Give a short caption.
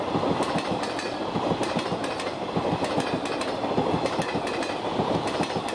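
A long rake of converted ICF motor-car carrier wagons rolling past at speed. The wheels clatter over the rail joints in a steady, repeating clickety-clack over a continuous rumble.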